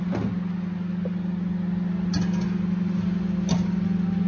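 Panasonic convection microwave oven humming steadily with its door open, while a ceramic baking dish knocks lightly against the wire rack inside as it is set down. There are three knocks; the loudest comes about three and a half seconds in.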